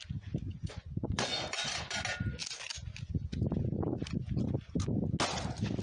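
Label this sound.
shotgun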